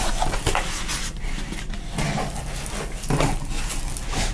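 Hands handling a cardboard shipping box and the paper packing slip inside it: irregular rustles, scrapes and light knocks.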